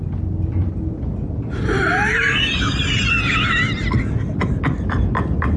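A man laughing: a high, wavering cackle about one and a half seconds in, breaking into a run of short, breathy pulses.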